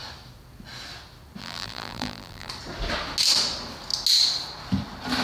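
Marker pen drawing in short, scratchy strokes on a plastic tub lid, then a utility knife scraping into the plastic, with two sharp, louder scrapes just past the middle.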